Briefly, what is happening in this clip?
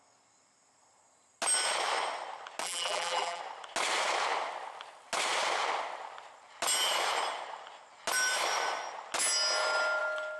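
9mm pistol firing steel-cased 115-grain rounds at steel targets.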